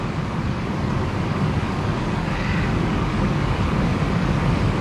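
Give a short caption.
Steady outdoor background rumble, low and even, growing gradually louder, with no distinct event standing out.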